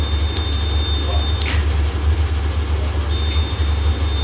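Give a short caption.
Iveco Urbanway city bus heard from inside the passenger saloon while driving: a steady low rumble of engine and road, with the engine pitch climbing as the bus accelerates and easing back down later, and occasional knocks and rattles from the bodywork.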